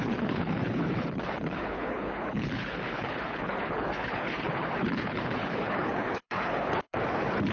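A continuous, dense din of explosions and artillery fire, a war-footage battle soundtrack. It drops out to silence twice, very briefly, about six and a half seconds in.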